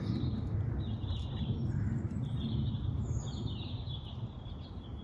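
Small songbirds chirping: several short, high twittering phrases in a row, over a steady low background rumble.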